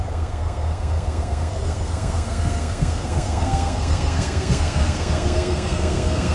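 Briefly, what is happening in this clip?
Korail Line 1 electric commuter train pulling out of a station.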